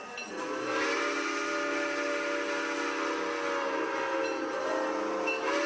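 Train whistle sounding a long chord of several tones, a blast of about four seconds, then a second blast starting near the end.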